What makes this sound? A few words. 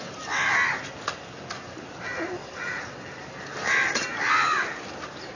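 crow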